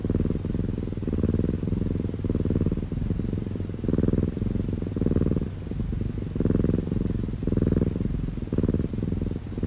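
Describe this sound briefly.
Calico cat purring affectionately, very close to the microphone.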